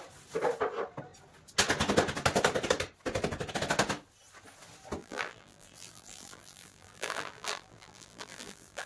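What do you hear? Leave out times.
Irregular rubbing and scraping strokes on wooden panel board, like hand sanding or filing, in uneven bursts with short pauses.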